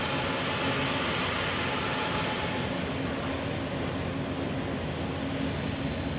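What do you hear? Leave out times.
BNSF diesel locomotives pulling an empty oil train into the yard, their engines running with a steady low note that grows louder as they approach.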